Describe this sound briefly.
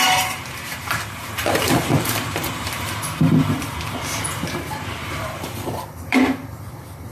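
A metal spoon clinking against an aluminium pressure cooker pot a few times, irregularly spaced.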